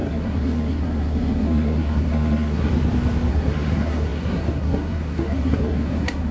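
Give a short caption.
Steady low drone of a cruise ship's machinery under way, with a constant hum and wind on the microphone.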